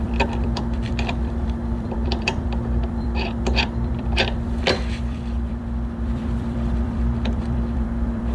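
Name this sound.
metal parts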